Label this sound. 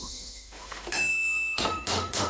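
hammer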